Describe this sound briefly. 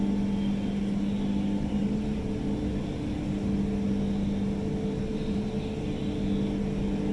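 Steady drone of heavy diesel machinery, an excavator and a truck at work, with a few fixed low tones that swell and ease slightly as the engine load changes.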